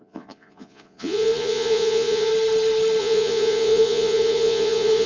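A dual-action polisher starting about half a second in after a few handling clicks. It quickly spins up to a steady whine with a hiss as it buffs finishing polish on an aluminum plate.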